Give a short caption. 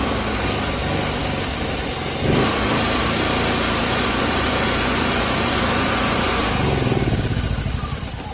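Small portable petrol generator starting on stale two-year-old petrol after having been run dry: a couple of short whirring attempts.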